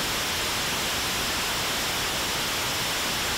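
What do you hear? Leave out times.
Nuri rocket first stage's cluster of four 75-tonne-class kerosene and liquid-oxygen engines in a static firing test.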